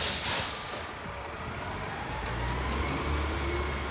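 Mack LEU front-loader garbage truck's air brakes releasing with a sharp hiss lasting about a second, then its engine running louder as the truck pulls forward.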